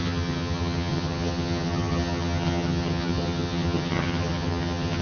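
Steady city street traffic noise, a low even rumble of vehicles at an intersection.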